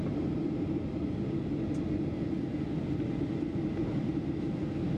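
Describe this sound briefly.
Steady cabin noise of a Ryanair Boeing 737-800 in flight: an even roar of jet engines and airflow with a strong low hum.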